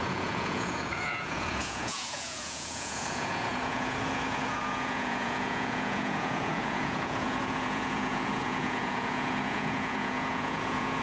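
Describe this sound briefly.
Heavy diesel engine of a tree-crew wood chipper running steadily close by.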